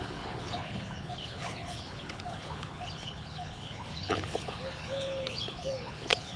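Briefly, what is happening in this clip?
Birds calling, with short low notes repeating now and then and higher chirps.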